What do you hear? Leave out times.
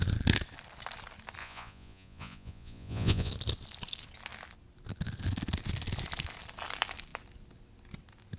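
A thin blade slicing through a bar of dry soap scored into a grid, each stroke a crisp crackling crunch as small cubes and slices break off and fall.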